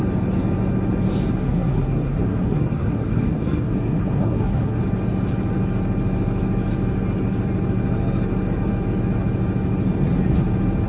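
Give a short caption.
Steady drone of a moving vehicle: an even engine hum with a constant low tone over running noise.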